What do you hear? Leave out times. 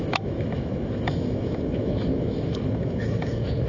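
Walking across the wooden plank deck of a suspension footbridge.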